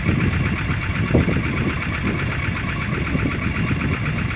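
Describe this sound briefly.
Fishing boat's engine idling steadily, with a fast even pulsing that does not change.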